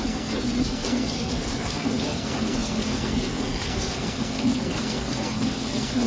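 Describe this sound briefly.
Steady monsoon rain falling and water splashing, with frequent brief louder drip hits scattered through it.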